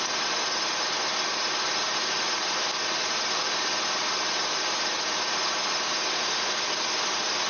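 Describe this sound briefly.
Colchester Triumph 2000 gear-head lathe.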